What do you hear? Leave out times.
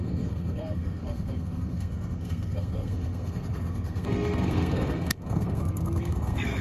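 Car engines running with a steady low rumble.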